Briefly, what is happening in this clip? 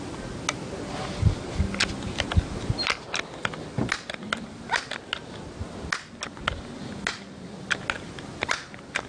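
Sharp clicks and pops from a Crosman 1377 multi-pump pneumatic air pistol being worked and shot.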